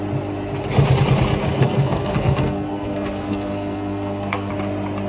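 Industrial Singer sewing machine, its electric motor humming steadily, with a short run of rapid stitching about a second in as the needle sews a leather appliqué.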